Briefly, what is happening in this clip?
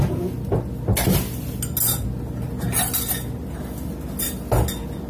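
Cookware and utensils clinking and knocking, a glass-lidded stainless pan handled on a glass-top electric stove: scattered sharp taps and clunks.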